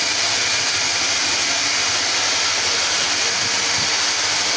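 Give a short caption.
Steady rushing hiss of moving air.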